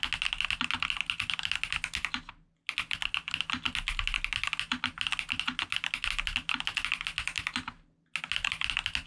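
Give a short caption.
Fast continuous typing on a custom Dolphin PC mechanical keyboard with a polycarbonate plate, lubed Gateron Raw switches, Hammerworks CRP R4 keycaps and plate and case foam: a dense stream of keystroke clicks.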